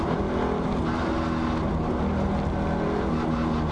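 Ford Sierra RS Cosworth's turbocharged four-cylinder engine running hard at speed, heard from inside the cabin with tyre and road noise.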